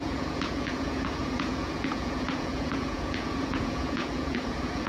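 Tennis balls bouncing on a concrete path and being caught while they are juggled off the ground. The result is a steady run of sharp pops, about three a second.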